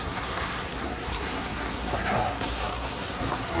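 Shopping cart rolling over a concrete warehouse floor, a steady low rumble with light rattling clicks from its wheels and frame.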